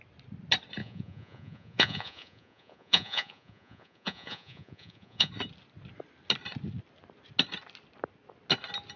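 A pick chopping into hard, stony dirt, about one blow a second. Each blow is a sharp metallic clink, with a low scrape and rustle of loosened soil between strikes.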